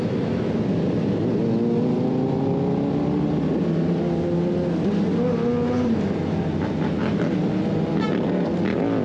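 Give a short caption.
Several motorcycle engines running together, their pitches rising and falling as the riders throttle and shift.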